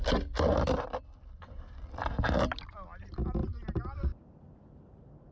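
Water noise heard by a camera submerged in shallow pond water: a dense, muffled rumble and sloshing with knocks. It cuts off suddenly about four and a half seconds in, leaving only a faint background.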